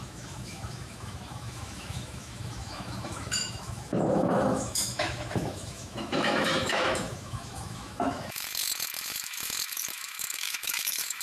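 Beaten egg poured into hot oil in a frying pan, hitting it with a loud sudden sizzle about three and a half seconds in, followed by clattering of the pan and spatula. Near the end comes a steady high sizzle of the egg frying.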